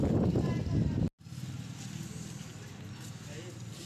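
A man talking over outdoor street noise, cut off abruptly just over a second in, followed by a quieter steady background with faint voices.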